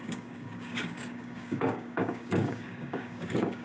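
Rigid yellow plastic egg-turner trays of a chicken incubator being handled and set in place: about half a dozen light knocks and clicks, the loudest a little under two seconds in, over a faint low hum.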